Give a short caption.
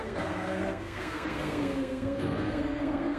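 BMW E46 hill-climb race car's engine revving hard.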